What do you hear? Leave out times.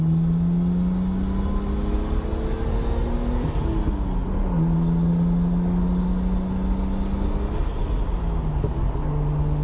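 Nissan RB25 turbocharged inline-six under way, heard from the driver's seat.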